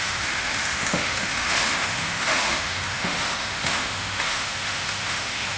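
Chicken giblets frying in a pan: a steady sizzle with scattered crackles and pops.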